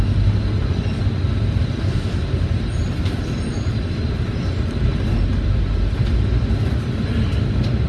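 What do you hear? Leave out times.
Volvo B9TL double-decker bus's diesel engine and drivetrain running steadily, a low rumble heard from inside the upper deck as the bus drives along.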